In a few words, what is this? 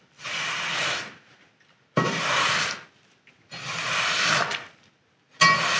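rug scrubbing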